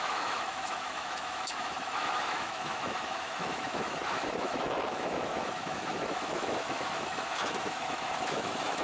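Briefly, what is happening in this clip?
Combine harvester engine running steadily. A few sharp metallic clicks and knocks stand out.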